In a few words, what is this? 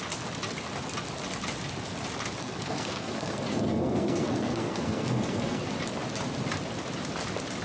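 rain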